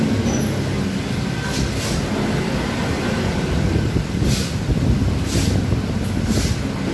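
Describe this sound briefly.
Steady rumble of road traffic.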